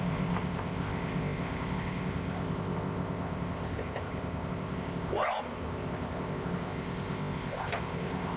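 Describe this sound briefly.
A car engine idling steadily, with indistinct voices of people talking in the background.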